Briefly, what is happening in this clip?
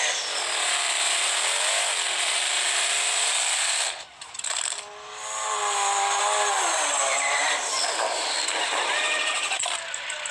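Drag-racing sportbike and car engines revving hard and accelerating down the strip, their pitch climbing and falling as they rev and shift.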